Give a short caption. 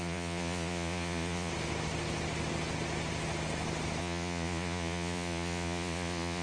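Band sawmill machinery running with a steady mechanical hum.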